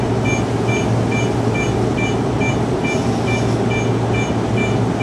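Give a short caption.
Electric commuter train heard from the cab, creeping along an underground station platform on its way to a stop at the terminus: a steady running hum and rumble.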